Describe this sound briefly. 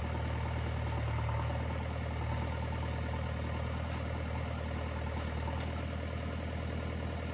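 JCB 3DX backhoe loader's diesel engine idling steadily, with a couple of slight swells in engine speed.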